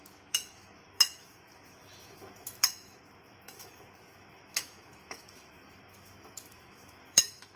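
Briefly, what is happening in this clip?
Metal spoon clinking against a bowl while mixing spiced boiled chickpeas and fried potatoes: several sharp, irregularly spaced clinks with soft scraping between them.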